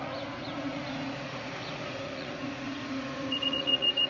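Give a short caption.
Diesel engines of heavy worksite machinery running.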